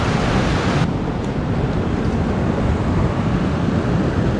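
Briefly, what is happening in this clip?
Water pouring over a low dam in a steady rushing roar.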